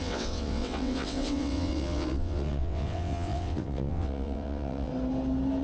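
Garbage truck engine revved and hydraulics whining as a Heil Freedom half-pack rear loader's packer blade sweeps and compacts a load of wooden pallets and board. The whine rises slowly in pitch, drops out about two and a half seconds in and comes back later. Sharp cracks of breaking wood come in the first half.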